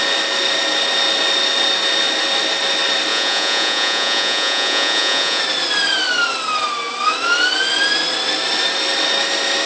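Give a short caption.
KitchenAid 6-quart bowl-lift stand mixer running at full speed, whisking egg whites into meringue: a steady high motor whine.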